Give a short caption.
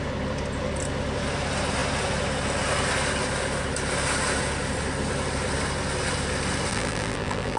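Concrete mixer truck's engine idling steadily.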